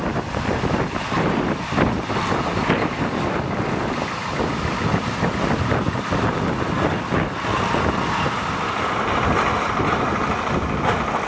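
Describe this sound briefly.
Small narrow-gauge diesel locomotive running as it hauls a wagon, heard through heavy wind buffeting on the microphone.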